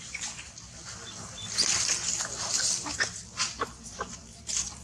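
Macaques shifting about on dry leaf litter: scattered short rustles and clicks, with a denser rustling burst about two seconds in, and a few faint brief high peeps.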